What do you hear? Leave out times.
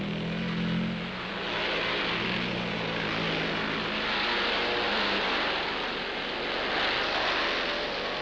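Motorcycle engines running and revving.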